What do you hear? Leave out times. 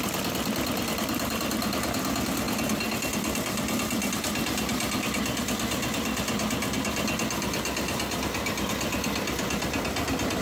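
Meadows grist mill grinding dried corn, belt-driven by a 1950 Farmall Cub tractor: a loud, fast, continuous mechanical rattle, with the tractor engine running steadily underneath.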